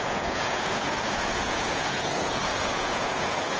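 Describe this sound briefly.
Vacuum cleaner running steadily, an even, loud rushing of motor and suction, with a few faint knocks.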